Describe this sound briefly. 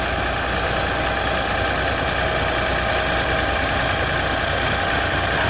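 An engine running steadily, with a constant whine over a low rumble.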